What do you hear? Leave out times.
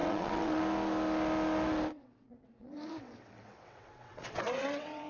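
Off-road trophy truck engine revving up and down over and over as it is driven hard round a dirt course. It holds two long stretches of loud, steady high revs, and the sound changes abruptly between them.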